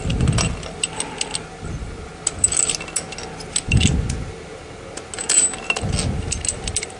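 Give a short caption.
Steel cylinder-head bolts clinking and jangling against each other in a hand as they are drawn out of a VAZ-21126 engine's head one after another, with repeated sharp metal ticks in bouts and a few dull handling thumps between them.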